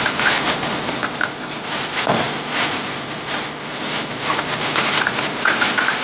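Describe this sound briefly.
Close handling noise: cloth rustling with scattered light taps and clicks as hands pull a small cotton dress onto a plastic baby doll.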